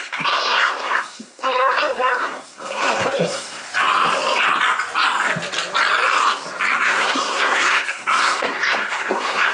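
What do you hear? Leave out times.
A litter of Dogo Argentino puppies growling and yipping in play as they wrestle each other and their mother, in a quick irregular run of short bursts.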